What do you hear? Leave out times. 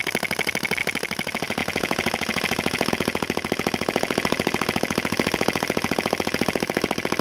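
Brass model vacuum (flame-licker) engine running fast and steady: a rapid, even stream of ticks from its valve and mechanism, with a steady high tone running through it. It is running smoothly on new bearings and a new valve and spring.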